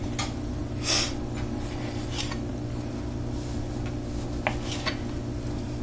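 Kitchen knife cutting grape tomatoes in half on a cutting board: a few irregular soft cuts and taps of the blade on the board, over a steady low hum.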